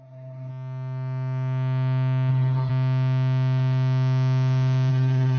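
A single low note from a homemade electric viola with magnetic pickups, sustained by an EBow. It swells up from silence over about two seconds, with no bow attack, and is then held at one steady pitch.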